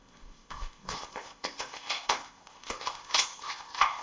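Hands handling trading cards and plastic card sleeves on a counter: a run of light clicks, taps and rustles starting just under a second in.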